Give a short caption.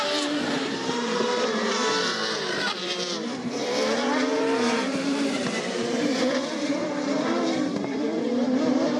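Several autocross race cars racing on a dirt track, their engines revving up and falling back over and over as they shift gears through the corners.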